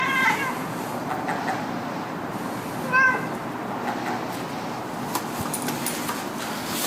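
Savannah cat chattering at a seagull: a quick run of short chirping calls at the start, fainter chirps after, and one short, louder chirp about two and a half seconds in.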